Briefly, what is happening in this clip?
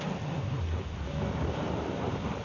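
Chevrolet Silverado ZR2 pickup with its 6.2-litre V8 climbing a loose, rocky gravel slope, its engine note rising and falling over the rumble of tyres on stones.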